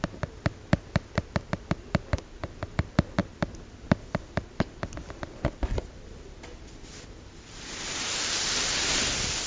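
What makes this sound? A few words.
tapping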